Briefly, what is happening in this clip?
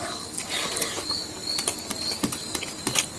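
Eating by hand: fingers scraping and pressing the last food across a stainless steel plate, with small wet chewing and mouth clicks, a string of irregular soft clicks. A steady high insect trill, typical of a cricket, runs faintly behind.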